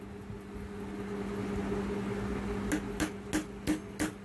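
Light hammer taps driving a new needle bar bushing down into a Juki industrial sewing machine, struck through a small tension-disc plate that protects the bushing's mouth. The taps pause for about three seconds, then resume at about three a second. A steady low hum runs underneath.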